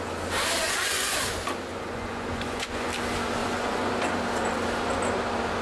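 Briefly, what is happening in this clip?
Volvo EC210 excavator's diesel engine running steadily while its LogMax 7000XT harvester head processes a eucalyptus stem.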